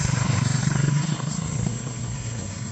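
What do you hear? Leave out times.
A motor vehicle passing on the road.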